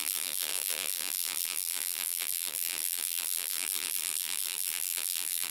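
Hand trigger spray bottle squeezed over and over, misting water onto potting soil: a rapid, even run of short hissing squirts, several a second.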